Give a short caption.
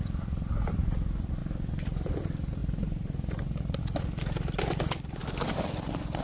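Twigs scraping and clicking against a camera on a tripod pole as it is pushed up through the branches to a nest.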